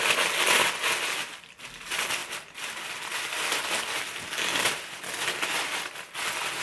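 Packaging crinkling and rustling as a garland is unwrapped by hand, in irregular handfuls with a few short pauses.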